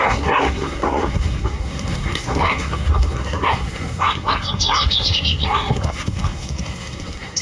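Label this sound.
sheep and dog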